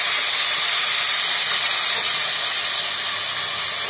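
Water poured a little at a time into hot, browned semolina in a wok, hissing and sizzling steadily as it hits the hot pan.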